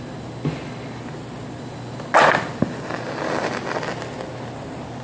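A wooden match struck on the side of a cardboard matchbox: a few soft handling sounds, then about two seconds in one sharp scrape as the head catches, followed by the soft hiss of the flame flaring for a second or so.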